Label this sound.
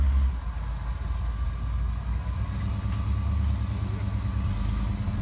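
vehicle engine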